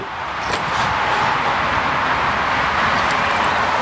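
Ford Mondeo wagon's power tailgate opening from the key fob: a sharp click as the latch releases, then a steady rushing whir as the tailgate lifts.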